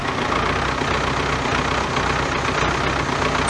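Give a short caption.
Tractor engine idling steadily.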